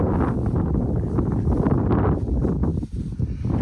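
Wind buffeting the microphone outdoors, a low uneven rush that rises and falls.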